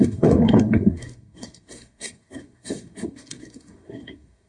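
Rusted swivel base of an old vise being turned by hand, scraping and grinding metal on metal. A heavy scrape in the first second is followed by a run of short rasping strokes. The dry, rusty joint needs oil.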